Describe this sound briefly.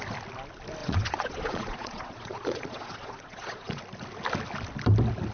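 Kayak paddles dipping and splashing in lake water.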